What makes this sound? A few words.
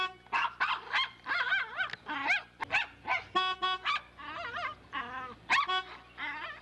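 dog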